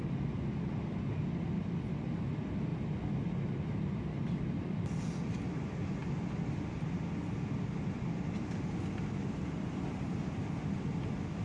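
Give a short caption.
Steady low roar of a jet airliner's cabin in cruise, the engine and airflow noise heaviest in the low end.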